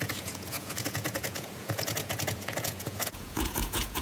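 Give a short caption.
Single felting needle stabbing repeatedly into wool over a foam felting pad.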